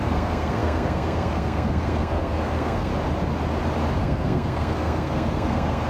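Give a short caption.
Steady low drone of a boat's engine, with wind buffeting the microphone and water rushing along the hull.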